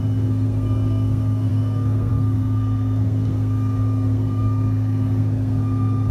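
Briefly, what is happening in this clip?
Cabin noise of a Bombardier CRJ-700 in its climb after takeoff: the rear-mounted GE CF34-8C turbofans drone steadily with a deep hum.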